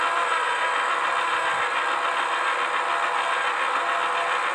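Small electric motor of a toy pottery wheel running steadily, a constant whine over a hum as the wheel head spins.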